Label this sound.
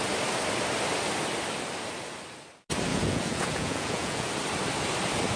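rushing water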